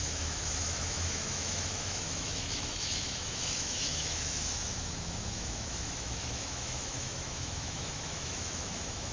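City traffic ambience: a steady low rumble of vehicles under a continuous hiss, with a brief brighter swell of hiss about three and a half seconds in.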